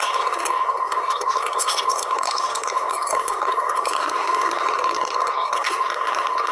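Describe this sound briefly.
Sped-up time-lapse audio of a Stanley PowerLock tape measure being taken apart and put back together by hand: scattered small clicks and rattles of the casing, screws and tape.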